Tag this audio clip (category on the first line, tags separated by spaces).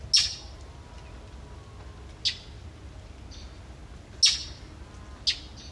Soundscapes > Nature
nature cows farm rooster birds field-recording countryside